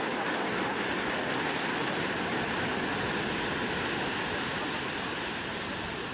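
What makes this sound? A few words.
surf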